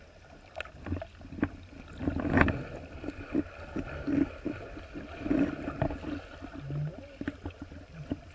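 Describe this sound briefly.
Muffled water sound heard from a microphone underwater: a steady low rumble of moving water with irregular clicks and knocks throughout.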